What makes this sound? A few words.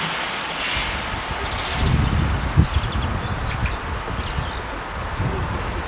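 steam locomotive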